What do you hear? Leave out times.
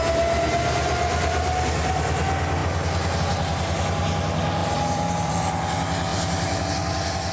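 Queensland Rail 2900 class diesel-electric locomotive running on the mainline: a low, pulsing engine throb with whining tones that slowly rise in pitch as it gains speed.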